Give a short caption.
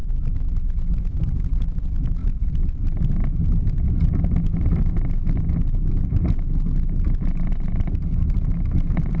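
A Power Wheels ride-on toy Jeep driving on asphalt, recorded from on board: a steady low rumble from its hard plastic wheels rolling on the pavement.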